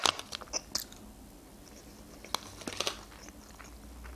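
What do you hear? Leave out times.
Close-miked eating.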